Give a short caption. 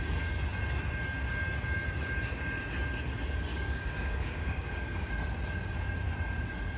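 Double-stack container well cars of a CN freight train rolling past: a steady, loud low rumble of steel wheels on rail, with a steady high-pitched tone running over it.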